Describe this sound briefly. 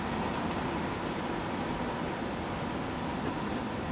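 Steady road noise inside a moving vehicle's cab on a wet highway: a low engine drone under a constant hiss of tyres on wet pavement.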